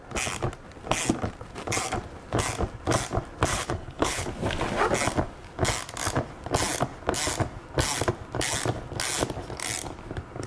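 Ratchet driver with a Torx 30 bit backing out a large screw in the car door's inner carrier: a burst of pawl clicking with each back-swing, about two strokes a second, stopping about a second before the end as the screw comes free.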